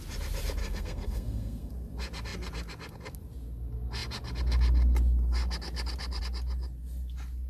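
A coin scraping the coating off a paper scratch-off lottery ticket, in several short bouts of rapid strokes with pauses between. A low rumble swells up about halfway through.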